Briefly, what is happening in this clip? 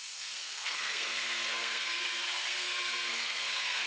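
Air-powered DA (dual-action) sander with a 36-grit disc running against a fiberglass door top: a loud hiss with a steady whine.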